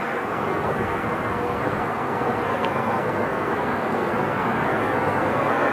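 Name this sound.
engine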